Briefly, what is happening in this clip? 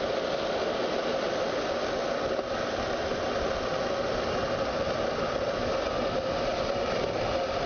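Steel ball-bearing wheels of a rolimã gravity cart rolling fast down an asphalt road, a loud, steady rolling noise.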